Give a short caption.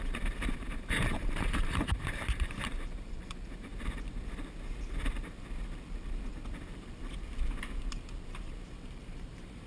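Mountain bike rolling fast over a bumpy dirt trail, heard from a camera mounted on the bike.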